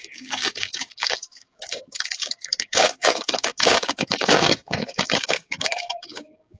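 A 2019 Topps Inception trading card pack's wrapper being torn open and crinkled by hand: a quick run of crackling rustles, loudest in the middle, that stops shortly before the end.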